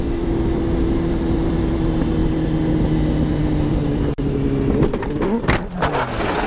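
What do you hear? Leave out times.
Sport motorcycle's engine note easing slowly down in pitch under heavy wind rush as the bike rolls through a turn.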